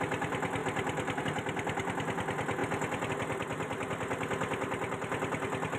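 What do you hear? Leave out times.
Eicher tractor's diesel engine running hard as the tractor drives fast along a road, a loud, steady, rapid chugging beat with no change in pace.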